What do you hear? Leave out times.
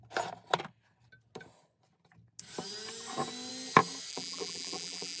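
Metal tool parts clinking and knocking as they are handled, in scattered taps.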